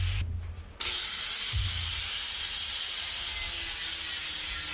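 Corded angle grinder grinding on an aluminum radiator bracket, with a steady high whine. It cuts out briefly about half a second in, spins back up about a second in, and then grinds steadily.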